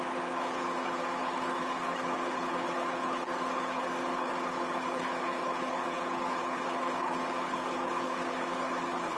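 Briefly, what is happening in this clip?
Running 2011 Honda CR-V engine bay with a loud, steady whine from its failing AC compressor.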